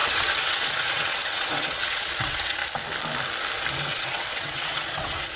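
Onions and freshly added crushed tomatoes sizzling in hot oil in a shallow nonstick pan on medium-high heat, the hiss easing a little as it goes on. A few soft knocks of a spoon stirring through the mixture.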